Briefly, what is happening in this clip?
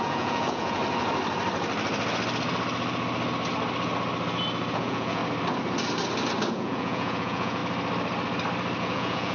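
Concrete mixer with lift hoist running steadily, its engine humming under load, with a few brief knocks from the work.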